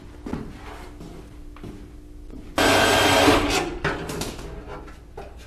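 A power tool runs in one short burst of just under a second, about two and a half seconds in, with scattered light knocks of tools and parts being handled around it.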